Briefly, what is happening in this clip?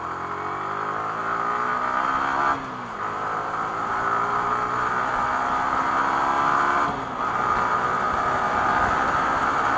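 Yamaha R15 V3's 155 cc single-cylinder engine accelerating hard through the gears.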